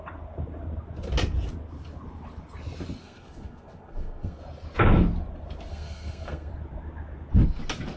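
A door being opened and shut, heard as several knocks and thumps, the loudest about four and a half seconds in and another near the end, over a low steady hum.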